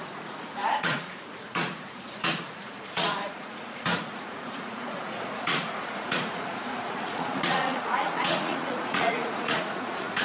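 Basketball dribbled on a concrete patio floor: about a dozen sharp bounces, roughly two-thirds of a second apart, with a pause of about a second and a half near the middle.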